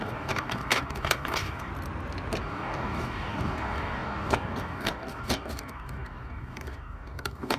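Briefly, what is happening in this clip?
A key ring jangling and a key clicking irregularly in and out of a Kawasaki Z1000's sticky ignition lock, as the key is used to push lubricant powder into the keyway.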